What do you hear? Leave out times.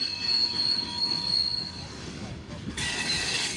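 Freight cars rolling down from a railroad hump, their wheels squealing in the yard's retarders, which grip the wheels to slow the cars to a set speed. Several high, steady squeals at different pitches sound over a low rumble, starting suddenly.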